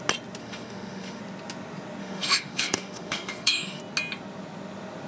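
Metal clinks and taps from tools or parts being handled, a single one early and then a quick cluster near the middle, one of them ringing briefly. A steady low hum runs underneath.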